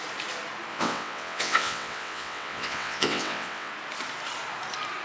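Handling noise on a wooden workbench: a handful of separate sharp clicks and knocks as plastic wire connectors and a metal e-bike controller box are handled and set down, with a small cluster of knocks near the end.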